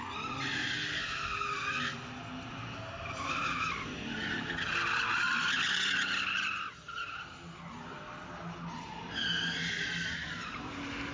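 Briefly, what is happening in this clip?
Nissan 370Z's V6 revving hard while its rear tyres squeal and skid through donuts and drifts. The tyre screech swells and sweeps up and down in long waves over the rising and falling engine note.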